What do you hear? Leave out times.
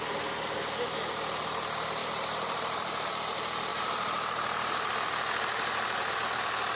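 Swaraj 744 tractor's three-cylinder diesel engine running steadily under heavy load, driving a rotavator lowered to full depth as it churns through the soil.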